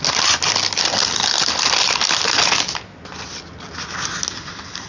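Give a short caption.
A shiny foil-plastic packet crinkling and rustling in repeated bursts as it is handled and cut open with scissors.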